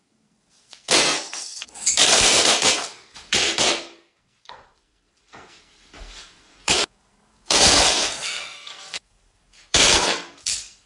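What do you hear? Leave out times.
Balloons bursting one after another, about two dozen sharp bangs at irregular intervals, mixed with knocks and clatter from homemade wooden balloon-popping contraptions swinging and striking.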